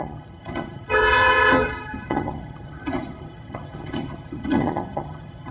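A manual dog tag embosser's character wheel is turned by hand, giving scattered clicks and knocks as it indexes and the tag carriage is moved. About half a second in, a vehicle horn honks once for under a second, the loudest sound here.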